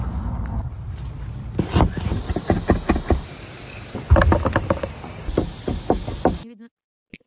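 Irregular sharp knocks and clicks, about a dozen between one and a half and six and a half seconds in, over a low rustling handling noise. Near silence follows for the last second or so.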